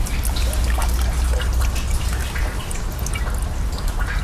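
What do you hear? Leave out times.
Rainwater dripping onto leaves and foliage: a dense, irregular scatter of drops over a steady low rumble.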